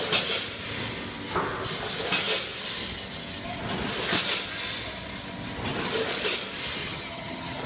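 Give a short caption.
Multihead weigher running with popcorn kernels.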